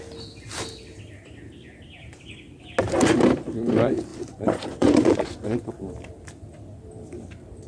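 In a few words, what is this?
bird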